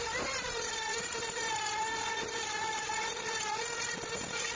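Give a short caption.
Handheld rotary tool with a small grinding stone shaping a repaired cooling fin on a cylinder block: a steady high motor whine whose pitch dips and wavers as the stone bears on the work.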